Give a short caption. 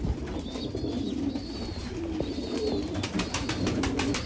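A flock of domestic pigeons cooing in a low, continuous murmur.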